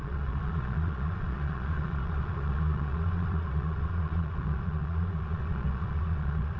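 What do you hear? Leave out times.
Twin Eurojet EJ200 turbofans and airflow of a Eurofighter Typhoon, heard from inside the cockpit in low-level flight: a steady low rumble with a hiss above it.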